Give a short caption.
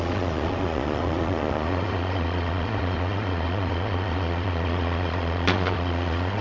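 Heavy diesel truck engine idling steadily.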